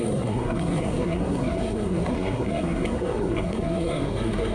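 Steady low hum of a running car heard inside the cabin, with a few faint small clicks from chewing and handling a sandwich in its paper wrapper.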